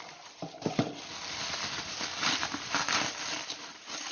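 Plastic bubble wrap crinkling and rustling as it is handled and pulled out of a cardboard box, with a few sharper crackles about a second in.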